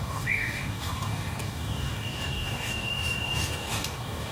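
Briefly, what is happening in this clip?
Chickens clucking and birds calling.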